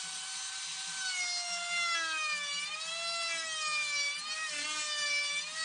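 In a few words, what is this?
router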